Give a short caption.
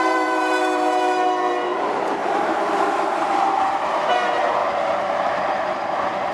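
Diesel freight locomotive's multi-note air horn sounding a chord.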